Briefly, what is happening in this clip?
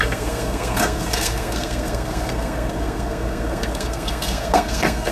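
Rear-mounted diesel engine of a Class A motorhome running with a low, steady pulsing hum, heard from inside the cab.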